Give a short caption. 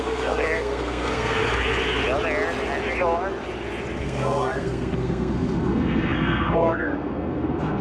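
Outlaw Late Model race cars' V8 engines running hard around an asphalt oval, a steady drone with pitch that rises and falls again and again as cars pass.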